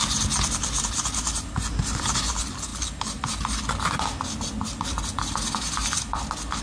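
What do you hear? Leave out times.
Paintbrush faintly scraping and rubbing thick red gouache mixed with PVA glue on a plastic palette, with many small ticks. The paint is being ground smooth to get rid of lumps.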